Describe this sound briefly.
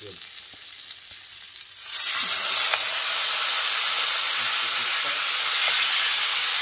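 Raw lamb shoulder chops laid into a hot, oiled frying pan: a faint hiss of the heating oil.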